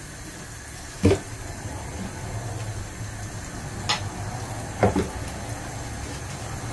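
Cooking oil heating in a pressure cooker and a frying pan on a gas stove, with a faint steady sizzle. Four light clicks and knocks of kitchen containers being handled, one of them a plastic container set down on the counter near the end.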